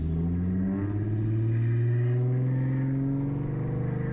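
Audi A6's supercharged 3.0-litre V6 heard from inside the cabin, pulling lightly in second gear, its pitch rising slowly and steadily as the car gathers speed.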